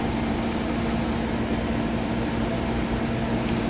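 Steady background hum with one constant low tone and an even hiss, unchanging throughout.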